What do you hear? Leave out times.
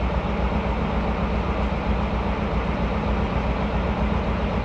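Diesel engine of an orange KamAZ asphalt-patching truck idling steadily, a continuous low hum.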